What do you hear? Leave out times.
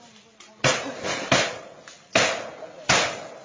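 Corrugated metal fence sheets being struck and wrenched down.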